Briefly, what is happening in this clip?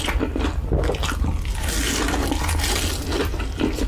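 Close-miked eating of a wrap of dried seaweed around kimchi and Indomie Mi Goreng fried noodles.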